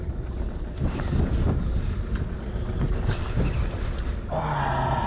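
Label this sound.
wind noise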